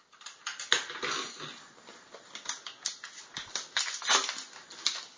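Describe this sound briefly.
Irregular clicks, knocks and rattles of hard plastic as a toy RC car's steering-wheel-style transmitter is handled and set down on a worktop, with a screwdriver in use.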